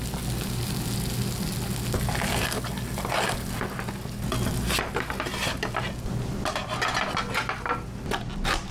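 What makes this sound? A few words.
pizza pan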